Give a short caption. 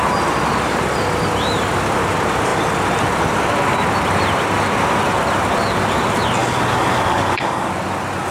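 Outdoor ambience of scattered bird chirps over a steady hum of distant traffic.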